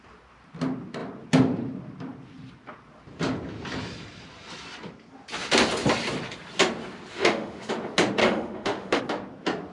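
Irregular knocks, clicks and clatter of hands handling metal ductwork and tools, with a denser rattling stretch about six seconds in.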